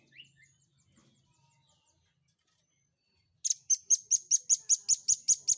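Velvet-fronted nuthatch calling. A few faint high ticks come first, then a little past halfway a loud, fast series of about eleven sharp, high notes at roughly five a second.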